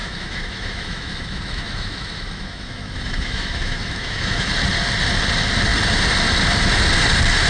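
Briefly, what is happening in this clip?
Motorcycle engine running under way on the road, largely buried in wind rushing over the microphone.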